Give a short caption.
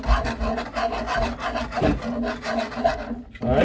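Wire whisk beating hot eggnog custard in a metal saucepan, its wires scraping against the sides and bottom of the pan in rapid strokes.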